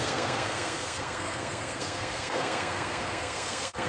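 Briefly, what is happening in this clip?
Steady assembly-hall machinery noise with a few sudden loud hits on top.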